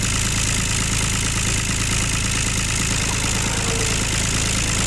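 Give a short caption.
Engine running steadily with a fast, even firing rhythm.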